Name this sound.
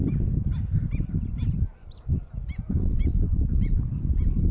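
waterfowl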